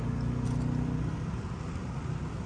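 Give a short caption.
Dodge Charger R/T's 5.7-litre HEMI V8 pulling in third gear at highway speed, heard from inside the cabin.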